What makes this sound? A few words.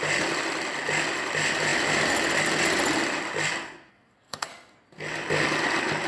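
sewing machine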